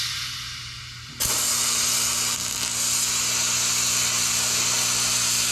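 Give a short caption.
MIG welding arc on machined aluminium V12 engine-block parts.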